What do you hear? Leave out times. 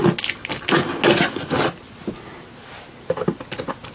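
Packing tape on a cardboard box being slit and torn open by hand, with irregular scraping, crackling and rustling strokes.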